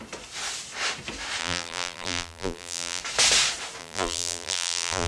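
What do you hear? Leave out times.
Wooden panel of a flat-pack chest of drawers being slid along into the grooves of its white side pieces, scraping and rubbing in a series of pushes that grow louder.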